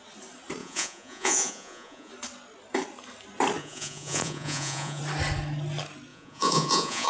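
Broken Oreo biscuit pieces dropped into a stainless-steel mixer-grinder jar: scattered light taps and clinks, with one sharper click about halfway through.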